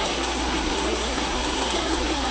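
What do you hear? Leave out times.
Steady drone of a ship's engine-room machinery with a constant hum, overlaid by the fine crackle of electric arc welding on a steel pipe fitting.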